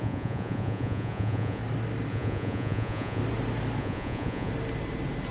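Steady ambience of an underground subway platform: an even rushing background with a continuous low hum.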